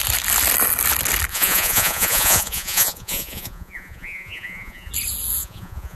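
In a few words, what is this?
plastic bag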